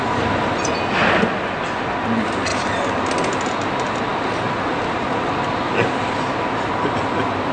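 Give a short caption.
Steady background noise of a large indoor velodrome, with indistinct voices and a constant high hum.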